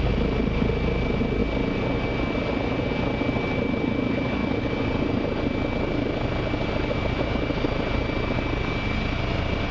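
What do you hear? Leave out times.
Eurocopter EC135 twin-turbine helicopter heard from inside the cabin in flight on approach to a landing: a steady high turbine whine over the rotor and engine noise.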